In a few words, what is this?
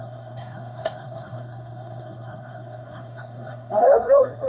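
dog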